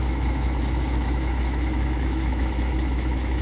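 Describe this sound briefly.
Diesel engine of an intercity coach idling: a steady, unchanging low hum with a constant whine above it.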